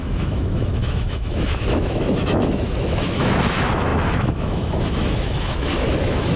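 Wind buffeting a body-mounted camera's microphone during a fast powder snowboard descent. It mixes with the hiss of a Jones Hovercraft splitboard's base and edges sliding through snow, which swells and fades with the turns.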